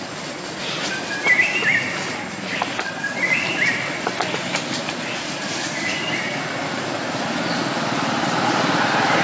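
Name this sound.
animal call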